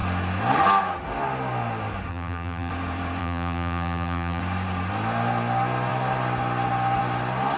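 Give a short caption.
Ferrari 360's V8 cold-started: the starter cranks briefly.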